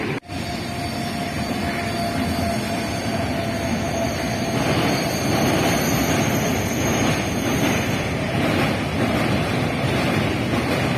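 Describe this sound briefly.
Long passenger train of red coaches running past on the track: a steady rumble with wheels clattering on the rails, mixed with wind noise on the microphone.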